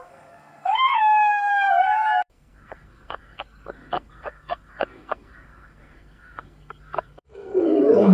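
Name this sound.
animal calls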